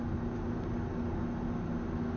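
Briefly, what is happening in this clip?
Steady hum of running commercial refrigeration equipment, a compressor and condenser machinery with a constant low electrical drone. Scattered light clicks of small wiring parts being handled sound over it.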